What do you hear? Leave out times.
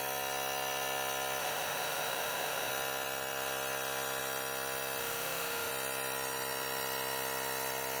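Small battery-powered portable air compressor (tyre inflator) running while pumping up a bicycle tyre through its hose.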